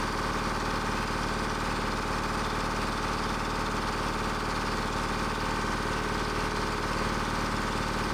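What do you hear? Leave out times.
Detroit Diesel 1-71 single-cylinder two-stroke diesel running steadily, warming up after a cold start without ether.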